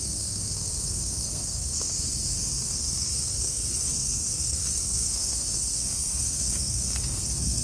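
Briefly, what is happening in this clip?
Steady high-pitched chorus of insects, with a low rumble underneath and a few faint clicks.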